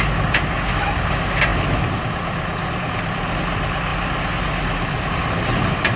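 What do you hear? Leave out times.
Heavy diesel engines of a Tata tipper truck and a JCB backhoe loader running, with a few light clicks.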